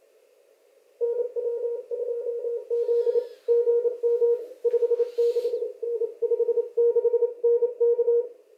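Morse code (CW) from a SunSDR2 Pro amateur radio transceiver: a tone of about 500 Hz keyed in dots and dashes for about seven seconds, starting about a second in. It sits over a narrow band of receiver hiss heard through a CW filter.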